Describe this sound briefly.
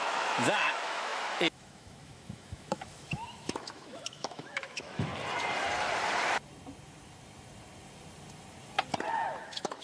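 Tennis match sound: crowd applause between points, and in between the sharp pock of racquet strikes and ball bounces on a hard court, with players' short grunts and shrieks on their shots.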